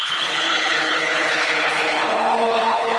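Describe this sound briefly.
Shouting and chanting voices of players and supporters in an echoing indoor gym during a volleyball rally.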